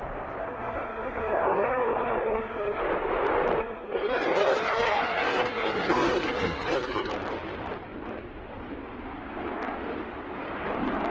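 Eurofighter Typhoon's twin EJ200 turbofan engines at high power in a display manoeuvre: a loud continuous jet rush with a harsh crackle from about four seconds in, easing off somewhat after about eight seconds.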